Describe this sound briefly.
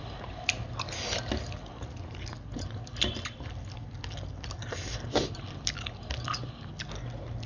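A person chewing and crunching food close to the microphone, biting into a raw carrot stick, with many short, irregular clicks and crunches.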